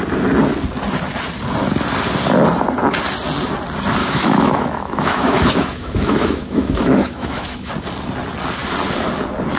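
Soaked car wash waffle sponge full of soapy detergent water being squeezed by hand, squelching and streaming water in repeated squeezes about every one to two seconds.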